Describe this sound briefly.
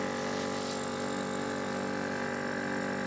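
EPAuto 12 V portable tire inflator running steadily under load as it pumps up a low car tire.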